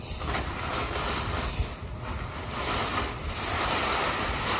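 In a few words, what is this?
wind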